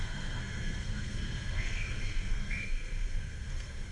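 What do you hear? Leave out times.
Low wind and road rumble on the microphone of a camera on a moving two-wheeler in city traffic.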